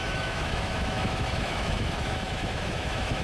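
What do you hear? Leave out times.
Cantek rotary milling planer running, its rotary cutterhead cutting stock: a steady, loud mechanical noise with a high, steady whine through it.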